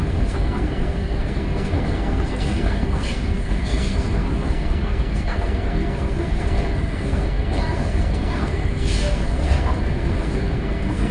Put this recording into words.
The elderly and children, from Wujiaochang station to Siping Road station, Binaural recording, Zoom H6+ Soundman OKM II